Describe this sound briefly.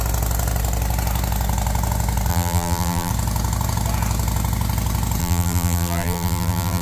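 Harley-Davidson 121 cubic-inch V-twin idling steadily through Rinehart slip-on mufflers with a deep, even rumble, extremely loud for slip-on mufflers.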